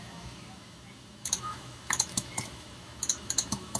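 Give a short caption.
Light clicking of a computer keyboard and mouse, in short irregular clusters.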